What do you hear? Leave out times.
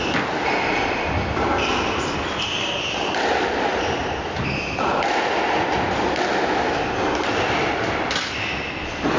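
Squash rally: the ball is struck by rackets and smacks off the walls again and again in sharp knocks, while the players' court shoes squeak in short bursts on the wooden floor.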